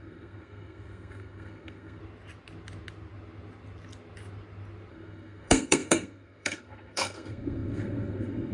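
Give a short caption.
Metal spoon clinking against the plate as garlic sauce is spooned over raw tiger prawns: a few sharp clinks.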